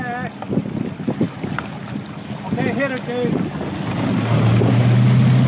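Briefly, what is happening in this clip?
Motorboat engine running while towing a water-skier.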